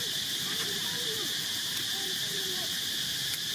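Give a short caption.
Steady chorus of insects, a constant high-pitched drone. Faint low calls rise and fall underneath it.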